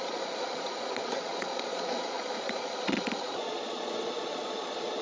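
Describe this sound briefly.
Boiled potatoes with butter and milk being mashed in a stainless steel pot, soft squishing over a steady hiss, with a few sharp clinks of the masher against the pot.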